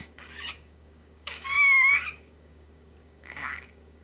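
A six-month-old baby's single high-pitched squeal of delight, about one and a half seconds in and lasting under a second, with faint breathy sounds before and after it.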